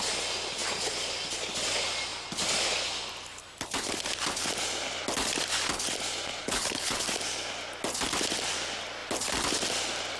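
A string of pistol shots fired from the prone position, starting about four seconds in and coming about once a second, each a sharp crack.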